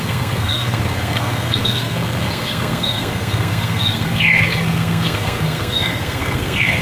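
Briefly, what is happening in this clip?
Bird chirps: short calls sliding down in pitch, repeated irregularly over steady outdoor background noise.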